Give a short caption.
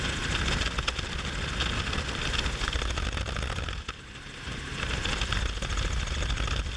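Helicopter in flight, heard from inside the cabin: a loud, steady drone of rotor and engine noise, heavy in the low end.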